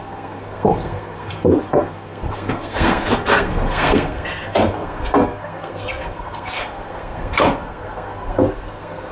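A handful of sharp wooden knocks at irregular intervals, with about a second and a half of scraping in between: a chisel and wooden mallet being handled and set down on a workbench while wood chips are cleared out of a freshly chiselled mortise in a timber beam.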